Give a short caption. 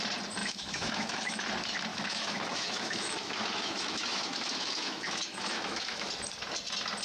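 Bullock cart's wooden wheels and frame rattling and clattering as it rolls along a paved road.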